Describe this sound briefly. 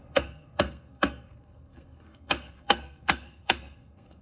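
Hammer blows on the rusted cylinder head of a small-block Chevy 350, struck to knock the rust-stuck head loose from the block. About ten sharp metal strikes come in three runs of four, four and two, each with a short ring.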